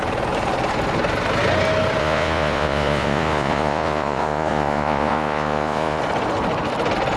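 Desta forklift's engine running steadily as the truck drives slowly forward carrying a loaded pallet, with a whine that drifts up and down in pitch.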